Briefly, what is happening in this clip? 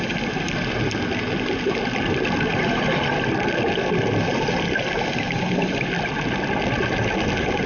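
Underwater sound through a camera housing: a scuba diver's regulator breathing and bubbling exhalations swell and fade in slow waves.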